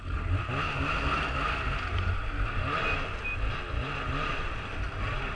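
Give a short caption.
Snowmobile pulling away and riding along an icy road.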